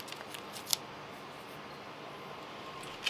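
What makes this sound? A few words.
hammer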